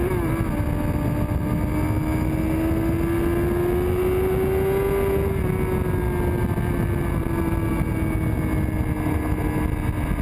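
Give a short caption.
1999 Kawasaki ZX-6R's inline-four engine at track speed, heard from the bike itself over rushing wind.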